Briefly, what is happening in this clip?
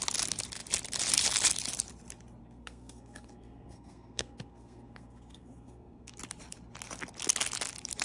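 Clear plastic wrapper crinkling and tearing as a foam squishy toy is pulled out of it by hand.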